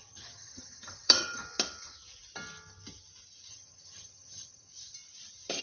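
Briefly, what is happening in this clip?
A metal spatula stirs and scrapes a spiced masala frying in a metal kadai. The masala sizzles, and the spatula clinks against the pan with a ringing sound, again and again.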